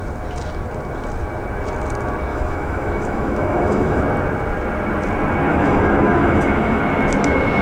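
A distant airplane's low drone, slowly growing louder, with a faint steady whine joining about halfway through and a few faint ticks.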